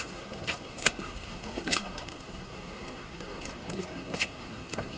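Close-miked eating sounds: a metal spoon scooping soft chocolate cake with cookie crumbs out of a paper box, with a few scattered sharp clicks and mouth smacks.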